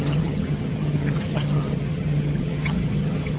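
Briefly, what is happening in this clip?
Small splashes and trickles of shallow river water as hands feel along the bottom and gather in a wet cast net, with irregular short splashes over a steady low rumble.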